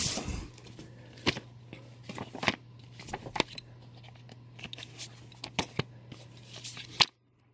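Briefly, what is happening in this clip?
Comic books being pulled out of a cardboard shipping box and laid onto stacks: glossy paper rustling and sliding against cardboard and other comics.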